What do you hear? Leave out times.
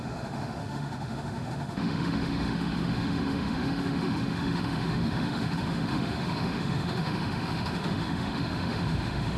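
Claas Crop Tiger 40 combine harvester running steadily while it cuts rice: engine hum together with the threshing machinery.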